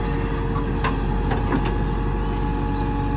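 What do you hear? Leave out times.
JCB 3DX backhoe loader's diesel engine running steadily under load with a hydraulic whine as the backhoe digs soil.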